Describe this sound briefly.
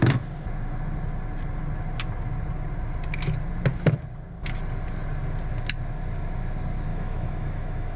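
Scattered clicks and light metallic clinks of wire connectors and tools being handled while wires are spliced at the battery, over a steady low hum.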